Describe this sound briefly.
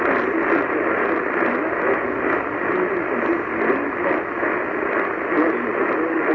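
Portable radio tuned to 890 AM putting out a steady hiss of static, crackling all the way through.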